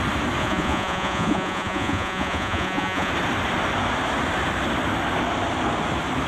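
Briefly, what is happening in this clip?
Heavy machinery running: a mobile rock crusher and a Komatsu PC360LC excavator's diesel engine and hydraulics working rock beside it, a steady dense machine noise with no pauses.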